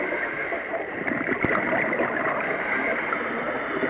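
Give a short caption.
Steady underwater hiss and gurgling picked up through a video camera's underwater housing.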